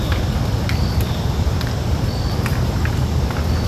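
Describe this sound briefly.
Storm wind through forest trees, a steady low rush, with scattered sharp ticks like drops falling onto leaves and a few short high-pitched notes now and then.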